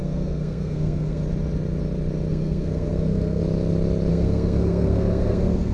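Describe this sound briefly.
Yamaha MT-07's parallel-twin engine through a Yoshimura exhaust, under way.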